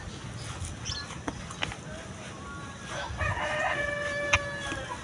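A rooster crowing once in the background: one long call held for about a second and a half, starting a little past the middle. A few faint clicks of chewing come before it.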